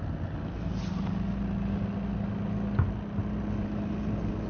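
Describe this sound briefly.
Boat motor running steadily under wind noise.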